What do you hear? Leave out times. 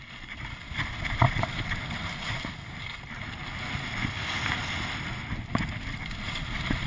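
Skis scraping and carving on packed snow, with wind rushing over the microphone.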